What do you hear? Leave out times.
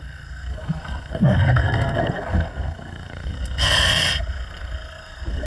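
Diver breathing through a regulator underwater.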